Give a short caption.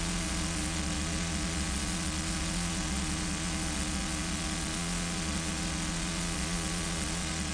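Steady electrical hum with a constant hiss, unchanging throughout; no other sound.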